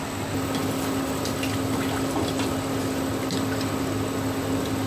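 Liquid being stirred in a stainless steel saucepan with a plastic spatula, with scattered light taps of the utensil against the pot, over the steady low hum of an induction cooktop running.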